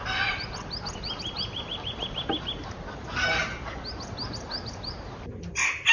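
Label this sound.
rooster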